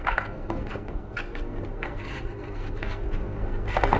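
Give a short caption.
Plastic cycling helmet and its detachable visor being handled and fitted together: plastic rubbing and scraping, with about five sharp clicks and knocks.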